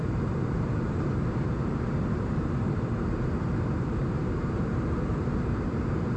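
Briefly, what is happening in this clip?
Steady cabin noise inside an Airbus A320 in flight: engine and airflow noise coming through the fuselage, with a faint steady hum.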